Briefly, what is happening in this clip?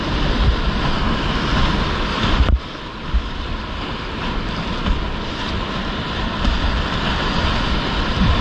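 Whitewater rapids rushing and splashing close to the microphone.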